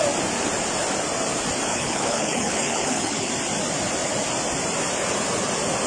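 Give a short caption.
River rapids rushing steadily over rocks.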